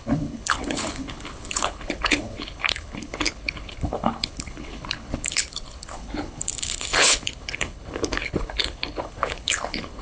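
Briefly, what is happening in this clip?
Close-miked chewing and crunching of cookies-and-cream cake, with a spoon scraping and clicking in its clear plastic cup.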